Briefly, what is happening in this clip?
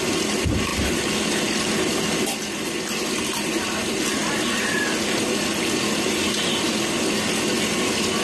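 Spoons and forks clinking now and then against plates and a mug, a dozen or so short sharp clicks over a steady background hiss.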